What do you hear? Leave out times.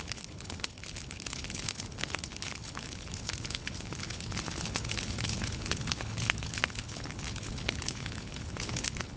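Prescribed prairie fire burning through dry, dead goldenrod and other tall forbs: a dense, rapid crackling and popping of burning stems.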